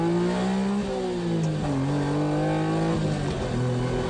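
Honda Beat's three-cylinder engine heard from inside the cabin, accelerating hard through the gears on freshly changed oil: the pitch climbs, drops back with each upshift (about a second in, around two seconds and again past three seconds), then runs steadier near the end. It revs cleanly, as the owner puts it.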